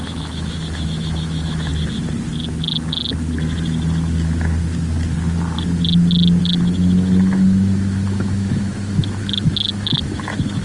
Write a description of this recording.
Recorded with an Aquarian Audio H2a hydrophone and a Sound Devices MixPre-3